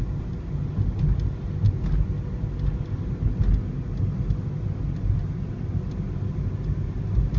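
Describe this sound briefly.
Low, steady rumble of a car being driven along a road: engine and tyre noise, rising and falling a little.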